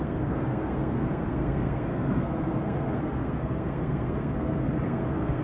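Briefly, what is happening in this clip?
Twin-engine widebody jet airliners rolling along the runway, their engines making a steady rumble with a faint whine.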